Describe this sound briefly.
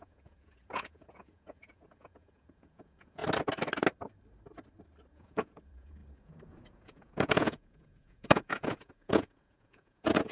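Wooden slats and rails knocking and rubbing against each other and the workbench as a slatted frame is fitted together during a glue-up. Short scrapes and sharp knocks are scattered throughout.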